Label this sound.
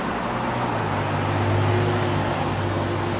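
vehicle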